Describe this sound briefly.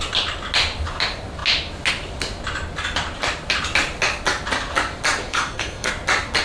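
Percussion massage.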